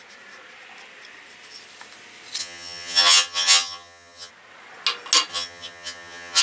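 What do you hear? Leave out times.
Thin wooden strips and small hand tools being picked up, laid down and knocked against a metal table saw top: an irregular run of sharp clicks and clatters.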